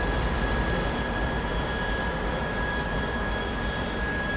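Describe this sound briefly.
TEP70BS diesel locomotive running as it pulls away, its V16 diesel engine noise carrying a steady high whine and slowly getting quieter.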